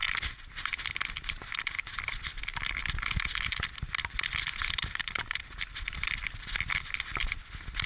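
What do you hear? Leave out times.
Mountain bike riding downhill on a dirt trail covered in dry leaves: tyres crunching over dirt, leaves and rocks, with a steady run of sharp knocks and rattles from the bike over the rough ground.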